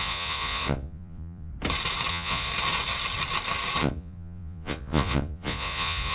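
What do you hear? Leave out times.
Wire-feed (MIG) welder running flux-cored wire.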